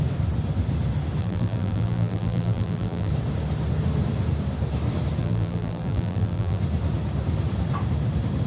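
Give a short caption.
Running noise heard inside a JNR 165-series electric multiple unit carriage: a steady low rumble of the train moving along the track.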